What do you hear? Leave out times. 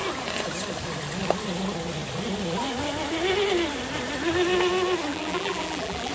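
Traxxas TRX-4 Defender RC crawler's electric motor and gearbox whining, the pitch rising and falling with the throttle.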